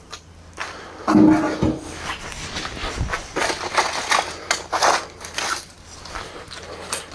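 Sticks of birch kindling being handled and laid at a small wood stove: scattered light knocks, scrapes and clicks of wood.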